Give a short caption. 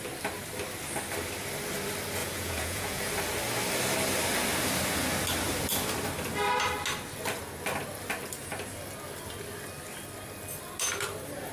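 Metal spatula stirring chicken curry in a pressure cooker.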